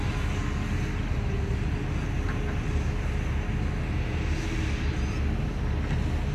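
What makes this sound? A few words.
heavy machinery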